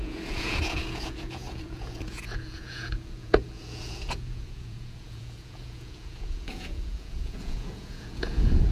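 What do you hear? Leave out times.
Steady indoor hum with a held tone, under rustling handling noise and two sharp knocks.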